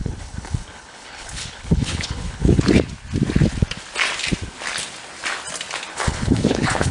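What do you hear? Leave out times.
Footsteps crunching on gravel, with gusts of wind buffeting the microphone in uneven surges.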